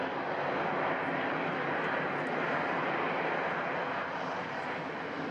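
Antonov An-70's Progress D-27 propfan engines, with counter-rotating propellers, running as the aircraft taxis. The sound is a steady, even rush of propeller and turbine noise with faint steady low tones underneath.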